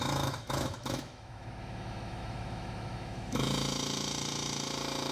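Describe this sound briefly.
Pneumatic hand tool hammering on a suspension part held in a bench vise, run in bursts: a quick string of short bursts.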